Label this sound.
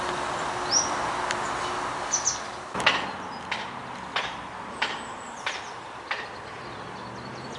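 footsteps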